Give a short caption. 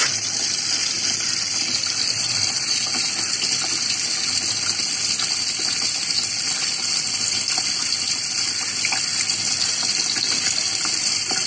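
Steady high-pitched hiss throughout.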